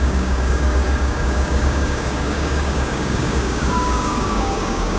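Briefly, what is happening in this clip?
Two coupled Class 159 diesel multiple units pulling out and passing close by, their diesel engines running with a heavy, steady low rumble.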